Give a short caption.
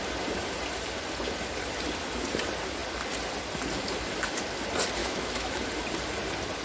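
Water splashing and pouring steadily from the scoops of a turning wooden water-lifting wheel.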